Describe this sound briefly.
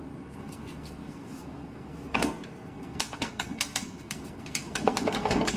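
Scattered clicks and knocks of small metal parts being handled.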